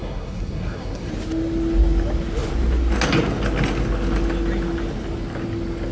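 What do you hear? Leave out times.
Car service shop background.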